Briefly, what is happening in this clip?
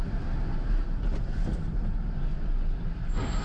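Steady engine and road rumble of a car heard from inside the cabin as it drives downhill.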